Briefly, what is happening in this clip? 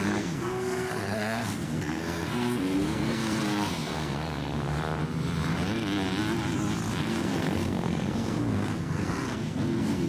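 Motocross dirt bikes ridden on a track, their engines revving up and down with the throttle through the turns, pitch rising and falling continuously.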